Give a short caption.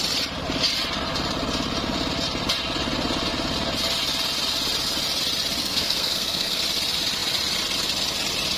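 Homemade engine-driven circular sawmill running steadily, its large blade ripping a teak slab lengthwise with a continuous high-pitched cutting noise over the engine.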